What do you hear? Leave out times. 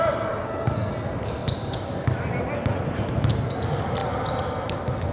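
Basketball practice in a gym: basketballs bouncing on a hardwood floor and voices echoing around the hall.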